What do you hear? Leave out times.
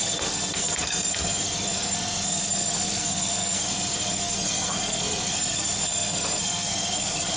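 Kitchen handling sounds.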